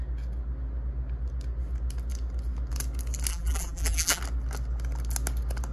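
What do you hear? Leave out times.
A plastic trading-card pack wrapper crinkling and tearing as it is pulled open by hand.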